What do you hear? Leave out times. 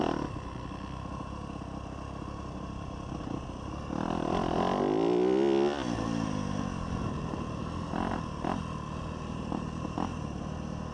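2024 Yamaha YZ250F dirt bike's single-cylinder four-stroke engine running under a riding load.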